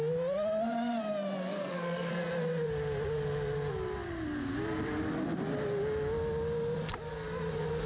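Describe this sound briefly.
FPV quadcopter's brushless motors and propellers whining, heard close from the GoPro mounted on the drone.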